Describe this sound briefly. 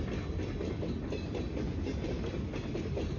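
A freight train's cars rolling past: a steady rumble of steel wheels on the rails, with a constant patter of clicks from the wheels over the rail joints.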